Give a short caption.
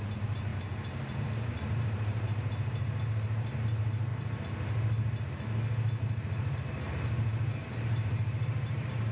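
Diesel locomotive horn sounding two long blasts and a short one, the opening of the long-long-short-long grade crossing signal, from an approaching freight led by an EMD SD40M-2. A low steady rumble runs underneath throughout.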